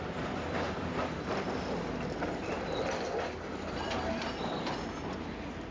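Small diesel shunting locomotive passing close by at low speed: its engine runs under a steady rumble while the wheels click over the rail joints, with a few short metallic squeals from the wheels on the rails.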